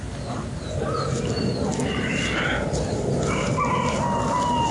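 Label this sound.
animal call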